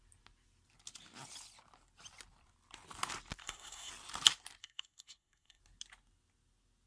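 Rustling and crinkling handling noise with scattered clicks, loudest from about three seconds in, with one sharp click near the middle, then dying away to a few small clicks.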